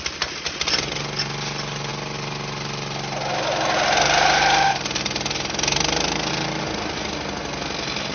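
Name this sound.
petrol engine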